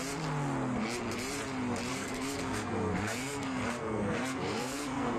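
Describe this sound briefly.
BMW M cars' engines revved over and over through their exhausts.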